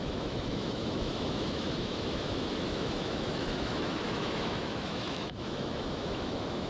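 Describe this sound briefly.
Heavy surf from a stormy winter sea breaking and washing on the shore, steady and loud, with wind buffeting the microphone.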